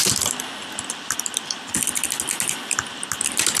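Computer keyboard typing: short runs of key clicks, a burst at the start, a pause of about a second, then a quicker run through the second half.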